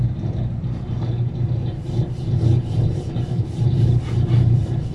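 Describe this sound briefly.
Wooden rolling pin rolling out stuffed paratha dough on a wooden board: repeated back-and-forth rubbing strokes over a steady low hum.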